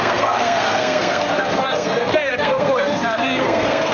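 A man talking loudly with street traffic and crowd noise behind him.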